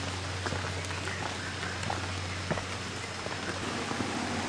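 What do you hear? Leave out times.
Rain pattering on rainforest foliage: a steady hiss with a few scattered, irregular drop ticks.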